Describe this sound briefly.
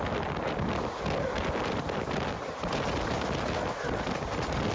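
Wind buffeting the microphone at the open door of a fast-running express train, with the wheels' rolling clatter on the rails.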